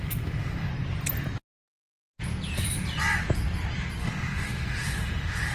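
Birds calling over a steady low rumble, with scattered clicks. The sound drops out completely for just under a second, about one and a half seconds in.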